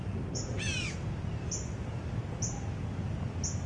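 Birds calling: a short high chip repeated about once a second, with a quick run of falling notes about half a second in and again near the end.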